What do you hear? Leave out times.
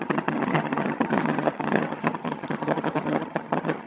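Distant fireworks display: a dense, continuous run of bangs and crackling.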